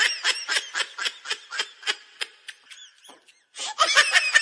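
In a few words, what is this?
laughter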